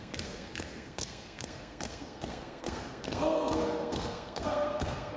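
Marching footsteps of a color guard striking a hard floor in unison, a steady beat of about two and a half steps a second, echoing in a large hall. Partway through, a voice calls out two long, drawn-out drill commands.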